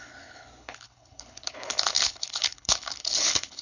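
Foil trading-card pack being torn open and crinkled by gloved hands: a crackling rip of the wrapper, loudest in the second half.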